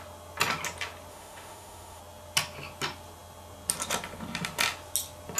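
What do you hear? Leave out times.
Sparse light clicks and small rattles of hard plastic K'nex pieces being handled.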